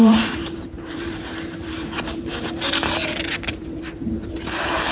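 Paper sticker sheets being handled and shuffled, rustling and sliding against each other with a few light taps, under a faint steady hum.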